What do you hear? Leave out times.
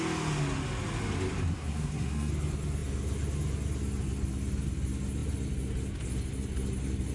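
Supercharged LS2 V8 of a 2007 Corvette being started.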